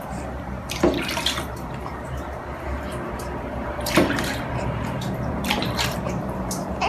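Water splashing and dripping as a baby's face is washed by hand during a bath, with short splashes about a second in, around four seconds and around six seconds.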